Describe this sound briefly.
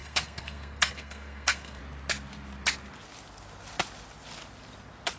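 Machete blade chopping through a banana stem.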